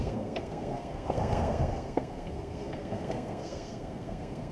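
Steady low rumble of wind and sea noise on the deck of a boat at sea, with a few faint clicks.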